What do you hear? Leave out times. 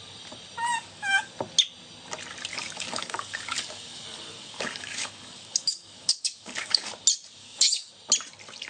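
Water splashing and dripping in a tub of soapy water as a baby monkey is washed by hand.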